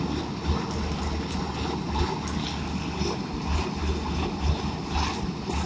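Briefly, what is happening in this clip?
Holland truck-mounted flash-butt rail welder working automatically on a rail joint: the welding head crackles irregularly as it throws sparks, over the steady running of the truck's generator.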